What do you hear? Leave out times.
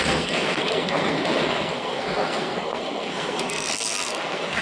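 River water running and trickling steadily, soft and low in level.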